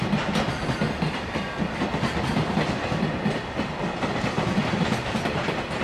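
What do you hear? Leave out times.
Loaded container flatcars of a freight train rolling past steadily, the wheels clattering over the rail joints in a running clickety-clack.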